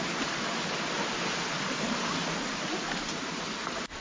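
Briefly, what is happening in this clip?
Steady rushing of a rocky jungle stream.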